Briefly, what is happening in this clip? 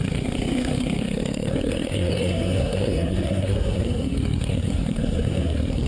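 KTM 450 XC-W's single-cylinder four-stroke engine running under throttle.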